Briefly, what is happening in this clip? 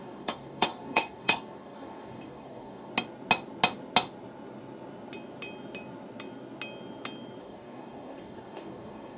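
Hammer striking steel on an anvil in short runs of two to four blows, with lighter taps between and a brief metallic ring after some strikes, over a steady background rush.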